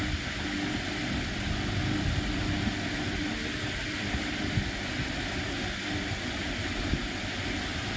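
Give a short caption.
A steady low mechanical hum, like a motor or engine running, with a few soft knocks.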